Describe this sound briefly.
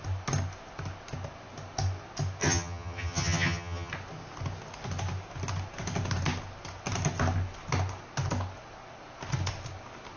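Typing on a computer keyboard.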